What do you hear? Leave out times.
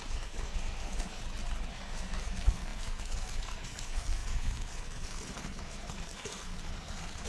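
Wind buffeting a handheld microphone: a low, uneven rumble.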